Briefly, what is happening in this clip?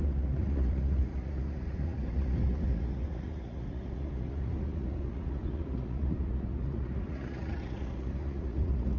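A car driving on city streets, heard from inside through a dashcam: a steady low rumble of engine and tyre noise.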